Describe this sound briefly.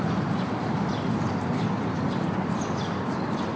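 Small birds chirping over and over above a steady low hum of distant traffic.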